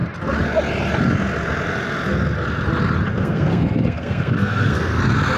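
Farm tractor's diesel engine running steadily while it hauls a trolley loaded with earth.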